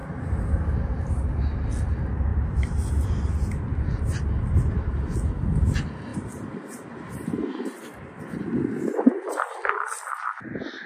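Wind rumbling on the phone microphone in an open field, dying away about six seconds in, followed by faint rustling and handling knocks.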